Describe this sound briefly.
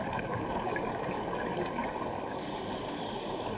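Scuba diving heard underwater through a GoPro housing: a steady, muffled wash of water and bubbles.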